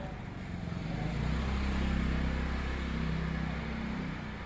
Jingmei St., Wenshan Dist. - Traditional markets